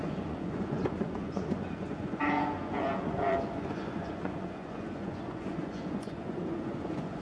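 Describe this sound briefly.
Steady outdoor background noise.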